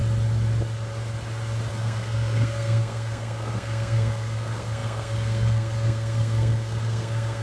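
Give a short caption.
Suzuki 150 hp outboard motor running steadily at speed while towing, a constant low hum, over the rushing of wake water and wind.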